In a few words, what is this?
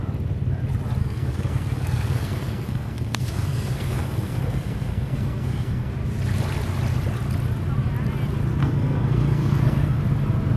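engine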